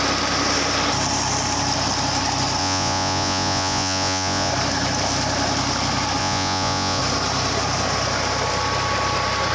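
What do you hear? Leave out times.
Diesel tractor engine running at a steady speed under load, driving a flat belt and pulley that turn a centrifugal water pump on a shallow tubewell.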